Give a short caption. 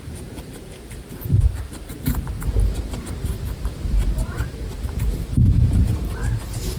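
Guinea pig crunching chunks of a raw orange vegetable: faint, crisp chewing clicks in quick irregular runs, with a few low thumps.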